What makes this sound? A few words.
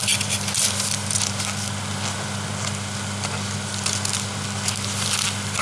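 plastic strip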